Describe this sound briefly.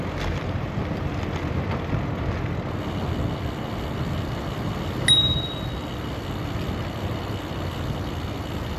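Steady low rumble of wind and tyre noise while riding a bicycle.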